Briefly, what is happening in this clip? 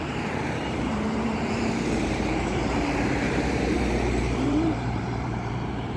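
Steady engine and tyre noise of a moving vehicle on a highway, heard from inside it.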